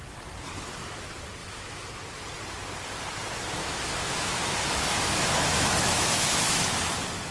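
A rushing noise that builds slowly, peaks about five and a half to six and a half seconds in and fades again.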